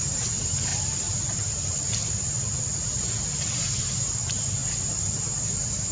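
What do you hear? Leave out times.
Insects keeping up one steady high-pitched drone over a low steady rumble, with a few faint clicks.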